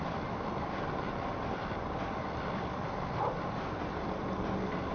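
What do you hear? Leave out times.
Steady low background rumble with a faint hum, and a few faint soft clicks over it.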